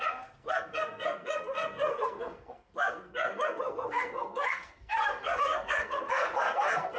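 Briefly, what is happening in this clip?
Many dogs barking at once in their kennels, a dense overlapping chorus of barks and yips with only brief lulls.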